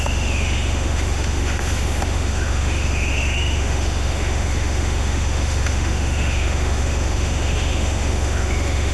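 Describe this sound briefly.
Forest ambience.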